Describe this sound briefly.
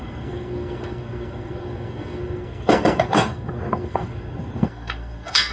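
Sharp clacks and clinks of hard plastic and metal objects being handled and knocked together.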